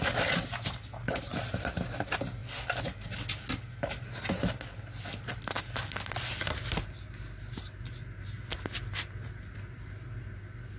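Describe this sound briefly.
Cardboard boxes being handled by hand: irregular taps, scrapes and rustles of cardboard, over a steady low hum.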